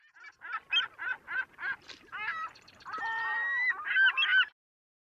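A run of short honking calls, about three a second, then one longer drawn-out call about two and a half seconds in, and a quick few more before they stop near the end.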